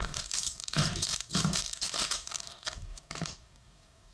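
Foil packet crinkling and rustling as it is handled, in quick irregular crackles for about three seconds.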